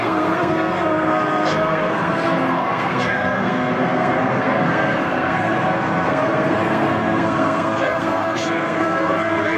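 Outboard engines of several SST 60 tunnel-hull racing boats running flat out, a steady high-pitched whine of several tones at once, with pitch swoops as boats pass about three seconds in and again near the end.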